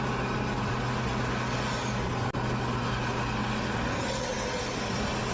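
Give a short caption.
Steady engine drone and road noise from driving at highway speed close behind a coach.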